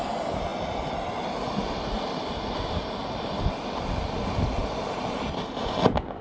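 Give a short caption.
National FM45 radio-cassette recorder's radio giving noisy, hissing reception, unclear for lack of an antenna.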